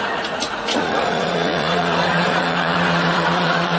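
Electric dental chair motor reclining the chair, a steady low hum starting about a second in.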